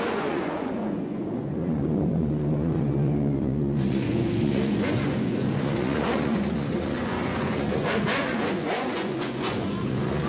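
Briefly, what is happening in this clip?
Several superbike engines being revved as the bikes ride slowly past, the pitches of the different engines overlapping as they climb and fall again and again.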